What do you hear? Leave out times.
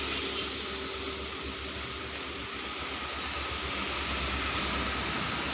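Mercedes-Benz OH1626 coach's diesel engine running close by as the bus moves slowly, a steady low throb under an even hiss of falling rain.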